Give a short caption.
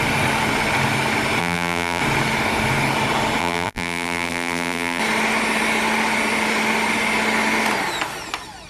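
Bosch 350 W electric hand mixer running steadily, its beaters whipping egg whites and sugar into stiff meringue.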